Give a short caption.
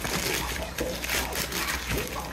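Black plastic poly mailer bag crinkling faintly and irregularly as hands rummage in it and pull out a small white box.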